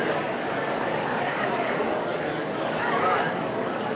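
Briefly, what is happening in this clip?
Many people talking at once in a large hall: a steady hubbub of crowd chatter with no single voice standing out.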